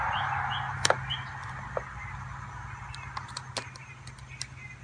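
Utility knife blade cutting along a thick bead of caulk around an RV light housing: faint scratching with scattered small clicks, and a few short high chirps in the first second and a half.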